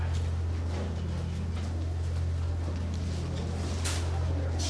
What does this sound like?
Sound mixed for the podcast Made Up Talk show.